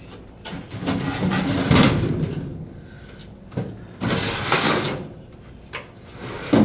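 Furnace blower assembly's sheet-metal housing sliding along its metal support rails into the cabinet, with a knock about one and a half seconds in as it seats. Then a shorter rustle and a few light clicks as the wiring is handled.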